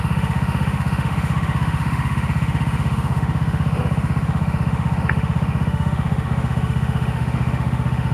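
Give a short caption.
The gas engine of a Woodland Mills HM130 Max portable bandsaw mill running steadily.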